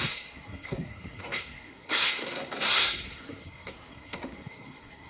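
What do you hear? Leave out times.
Train passing close by: a rushing noise that comes in uneven surges.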